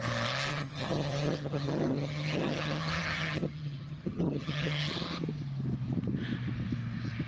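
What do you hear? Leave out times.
Turbocharged tractor engine revving hard and easing off again and again.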